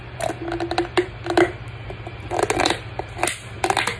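A pickle being chewed close to the microphone: a series of short, crisp crunches.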